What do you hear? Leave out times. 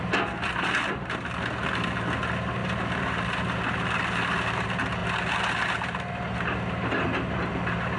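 Excavator grapple crushing wooden pallets: wood cracking, splintering and snapping in many sharp cracks.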